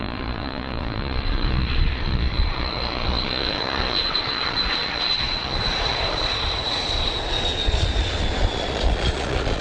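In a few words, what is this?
jet airliner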